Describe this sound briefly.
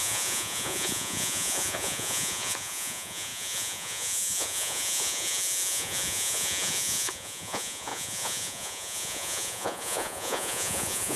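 A narrow-gauge steam locomotive moving off slowly with its cylinder drain cocks open.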